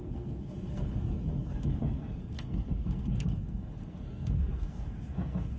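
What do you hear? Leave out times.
Cabin noise of a 373-series limited express electric train running on the line: a steady low rumble with irregular clicks and knocks from the wheels on the rails.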